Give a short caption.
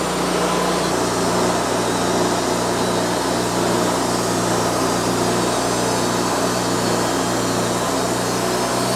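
Wood-Mizer LT40 band sawmill running steadily.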